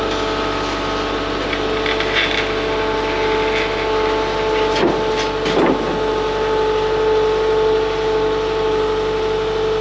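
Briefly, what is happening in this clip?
Compact track loader running steadily with a high whine, working its forks to lift a stack of lumber, with a few short knocks and clatters from the load along the way.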